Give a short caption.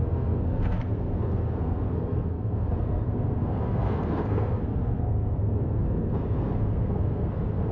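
Steady road and engine noise of a Daihatsu Wake kei car driving at speed, with a low rumble.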